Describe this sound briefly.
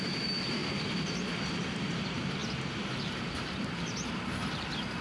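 A few faint bird chirps.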